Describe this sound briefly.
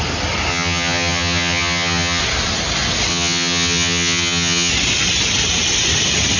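Road traffic on a rain-soaked road: car tyres hissing on wet asphalt over a steady low rumble, with a few sharp ticks cutting through.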